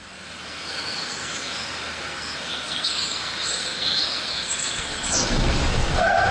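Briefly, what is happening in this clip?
Outdoor ambience of small birds chirping and twittering in short high calls.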